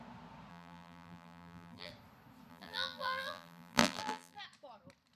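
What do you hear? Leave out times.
A plastic milk bottle with some water in it knocking and thudding on concrete as it is flipped and handled.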